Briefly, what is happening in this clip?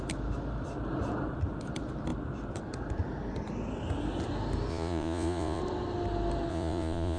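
Mercedes-Benz OC500LE bus in motion: a steady low engine and road rumble with frequent small rattles and clicks.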